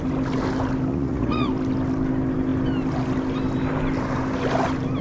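Outdoor pool ambience: water gently lapping over a steady low hum, with a bird chirping briefly about one and a half seconds in and again near three seconds.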